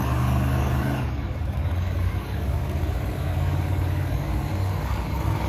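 Monster Jam truck's supercharged V8 engine running at a steady, loud rumble as the truck drives across the dirt arena, then revving up near the end.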